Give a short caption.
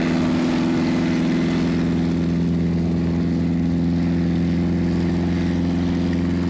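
Cicaré single-seat light helicopter hovering low, its engine and rotor running with a steady drone.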